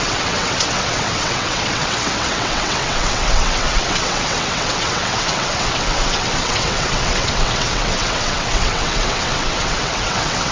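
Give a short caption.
Steady rain falling on a hard surface, with a few louder drop hits.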